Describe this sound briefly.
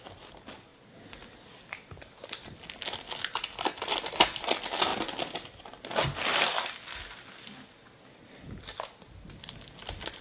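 Foil trading-card pack wrappers being torn open and crinkled by hand, in about six bursts of crinkling with sharp crackles and short quiet gaps between them.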